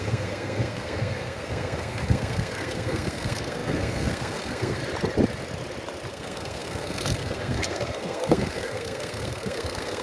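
Mountain bike ridden over a rough dirt trail: a steady rumble of tyres and rattling with wind buffeting the microphone, broken by irregular knocks and clicks that bunch up near the end.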